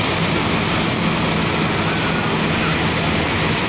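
A moving bus's engine hums steadily under even road and wind noise.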